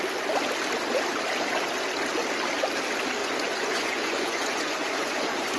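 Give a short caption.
Small brook flowing steadily.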